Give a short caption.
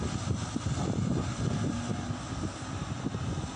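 Diesel engines of several Caterpillar hydraulic excavators working while digging and loading, a continuous low rumble that rises and falls under load.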